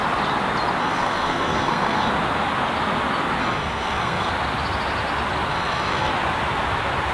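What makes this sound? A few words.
ambient noise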